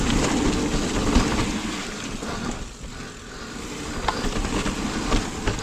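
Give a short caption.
Mountain bike rolling along a dirt singletrack.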